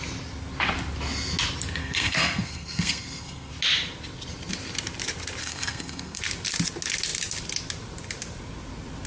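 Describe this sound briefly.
Kitchen handling sounds: scattered sharp clicks and crinkling from a disposable aluminium foil pie pan and a plastic squeeze container as caramel is spread and drizzled.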